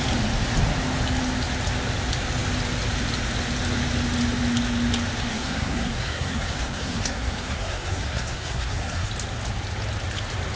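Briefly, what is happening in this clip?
Steady rain falling, with many close drops ticking and splashing. A low hum comes and goes underneath it.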